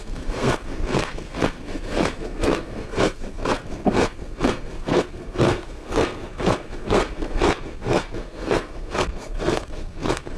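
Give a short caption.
A mouthful of purple crushed ice being chewed close to the microphone.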